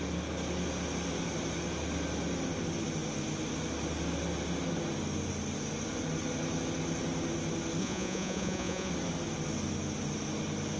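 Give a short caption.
Heavy diesel engines of a Hitachi EX3600 mining excavator and a Komatsu HD1500 haul truck running steadily. The engine note shifts in pitch a few times as the excavator works under load.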